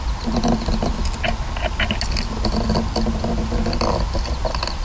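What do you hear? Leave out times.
Scattered light clicks, knocks and scrapes as a landing net's rim and mesh work over a hole in the ice and scoop up a floating sonar puck.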